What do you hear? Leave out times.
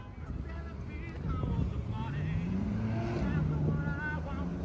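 City street traffic: a steady rumble of passing cars.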